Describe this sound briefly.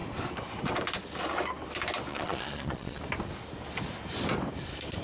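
Ratchet chain binder being cranked tight on a tie-down chain: irregular ratchet clicks and clanks of steel chain against the steel trailer deck, with wind buffeting the microphone.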